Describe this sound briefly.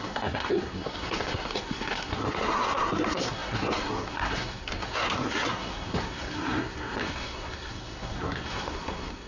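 Footsteps crunching over weeds and debris on a concrete floor, with many small irregular clicks and crackles.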